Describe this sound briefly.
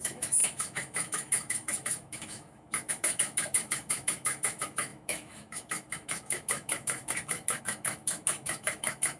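A fork beating eggs and milk in a plastic bowl.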